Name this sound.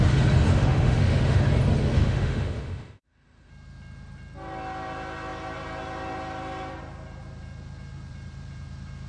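train horn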